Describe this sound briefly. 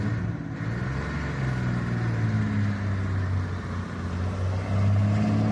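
Fire engine's engine revving as it pulls away, its pitch climbing and dropping back several times as it shifts through the gears.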